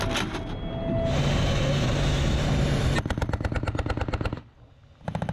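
M2 .50-calibre heavy machine gun firing in bursts of automatic fire: short bursts about half a second in, a long even burst of roughly ten shots a second lasting about a second and a half, and a short burst near the end. A steady low rumble fills the pause between the first bursts.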